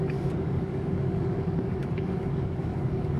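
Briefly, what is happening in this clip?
Airbus A330-300's Rolls-Royce Trent 700 turbofan engines running at low taxi thrust, heard from inside the cabin over the wing as a steady hum with a few held tones that neither rise nor fall.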